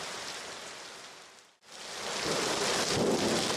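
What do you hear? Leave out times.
Steady rainfall, an even hiss of falling rain. Late on.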